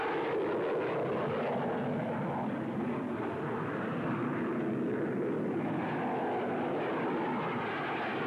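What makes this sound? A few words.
jet aircraft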